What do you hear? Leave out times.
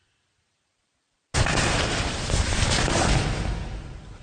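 Soft breathing.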